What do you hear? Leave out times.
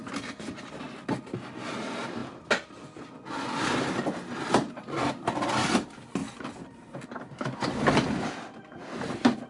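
A large cardboard toy box being handled and unpacked: irregular rustling, scraping and short knocks of cardboard and packaging.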